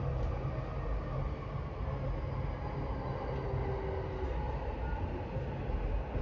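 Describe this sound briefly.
Running noise of an E233 series electric train heard from inside the passenger car: a steady rumble of wheels on rail, with the Mitsubishi IGBT VVVF inverter's faint motor whine.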